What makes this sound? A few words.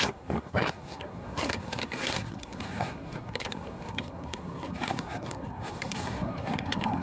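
handling noise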